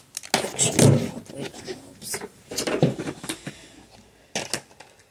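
Scattered knocks and thumps from objects being handled, the loudest and deepest about half a second in and a few lighter ones spread through the rest.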